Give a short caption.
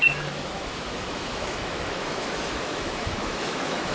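Sea water sloshing against the pier with wind buffeting the microphone: a steady rushing noise that swells in gusts, with three short, high clicks spread through it.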